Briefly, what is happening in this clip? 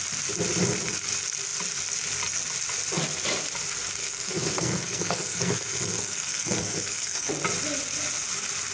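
Chopped tomatoes and onions sizzling in oil in a metal pan with a steady hiss, while a wooden spatula stirs them, scraping and knocking against the pan at irregular moments.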